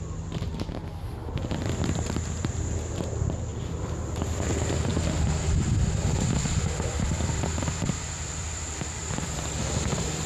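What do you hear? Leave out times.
Air hissing out through the open valve of a deflating inflatable vinyl whale, with a steady high whine over it and scattered crackles and clicks.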